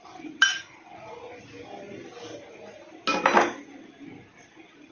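Steel ladle clinking against a nonstick pan while skimming oil off a thin curry, with two sharp clinks, one just after half a second and a louder one a little past three seconds, and faint liquid stirring between.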